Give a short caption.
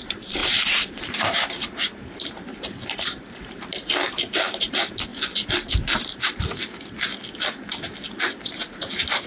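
Close-miked eating: irregular wet chewing and mouth clicks on chicken gizzard, liver and curried rice, mixed with squishing as fingers work the sauce-soaked rice.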